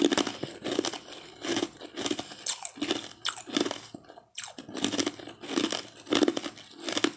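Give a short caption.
Close-up crunching and chewing as a person bites through and eats a frozen ice treat.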